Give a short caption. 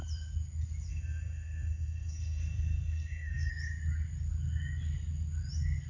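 Forest ambience: birds chirping on and off over a steady high insect buzz and a low rumble.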